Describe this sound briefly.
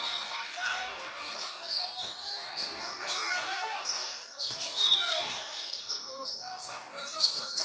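Game sounds of a basketball game in a large echoing gym: a basketball bouncing on the hardwood court and players' feet on the floor, with indistinct voices of players and spectators calling out.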